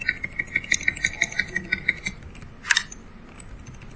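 Computer keyboard keys tapped in a quick, even run, about six a second for a couple of seconds, as the cursor is stepped up line by line through a text file; then one louder keystroke near the end.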